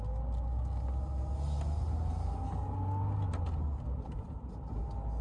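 Lada Niva heard from inside the cabin, pulling away from a standstill. A deep engine rumble comes in as it moves off, under a whine that climbs steadily in pitch. The sound eases briefly about four and a half seconds in.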